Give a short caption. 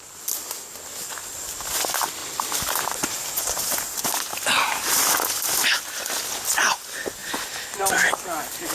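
Footsteps pushing through dense weeds and brush: leaves and stems rustling and twigs crackling underfoot in a run of short snaps.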